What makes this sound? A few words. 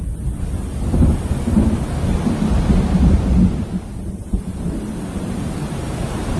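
thunderstorm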